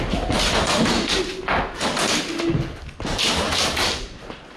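Irregular thumps and rustling of a player moving about close to the microphone, several short noisy bursts in a row.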